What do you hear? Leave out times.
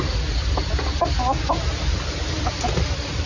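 Domestic chickens clucking softly while feeding, with scattered sharp taps of beaks pecking at a feed basin.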